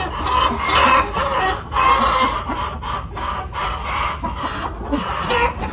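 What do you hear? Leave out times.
Hens clucking in rapid, steady chatter.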